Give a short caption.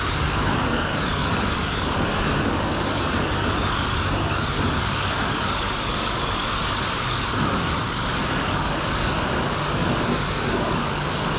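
High-pressure wand at a self-serve car wash spraying a steady jet of water onto a pickup truck's bodywork.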